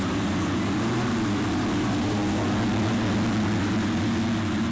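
Several motocross bikes' engines running at high revs together, their pitches wavering up and down as the riders work the throttle.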